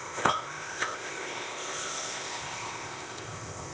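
Plastic cooking-oil bottle set down among ceramic bowls on a table: a sharp knock with a short ringing clink about half a second in, then a lighter tap about a second in, over steady background noise.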